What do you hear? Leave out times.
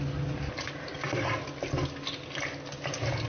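Wooden spatula stirring thick beef masala and yogurt in a steel pressure cooker: faint wet squelches and light irregular taps against the pot, over a faint steady hum.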